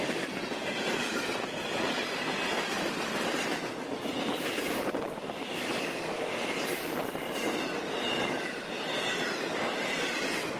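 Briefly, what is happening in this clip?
Freight train rolling past: steel wheels clicking over the rail joints, with a wavering high squeal from the wheels on the rails.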